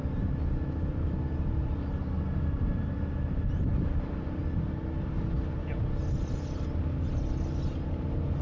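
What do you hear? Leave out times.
A boat motor running steadily, a low hum.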